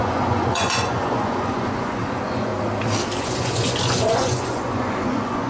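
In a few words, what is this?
cooking pot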